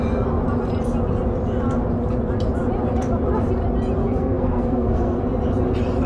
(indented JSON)
{
  "title": "lisbon, doca da santo amaro - restaurants at quai",
  "date": "2010-07-03 14:20:00",
  "description": "tourist restaurants at the marina near river tejo. hum of nearby ponte 25 de abril",
  "latitude": "38.70",
  "longitude": "-9.18",
  "altitude": "13",
  "timezone": "Europe/Lisbon"
}